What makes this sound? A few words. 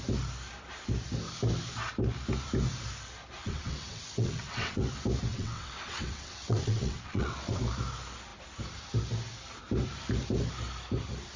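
steel wool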